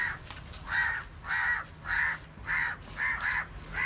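Crows cawing over and over, about two harsh caws a second, no speech.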